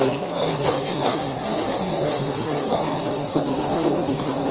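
Narrow-gauge cave railway train running through a rock tunnel, heard from aboard: a steady rumble of wheels on the rails, with a short high squeal about three seconds in.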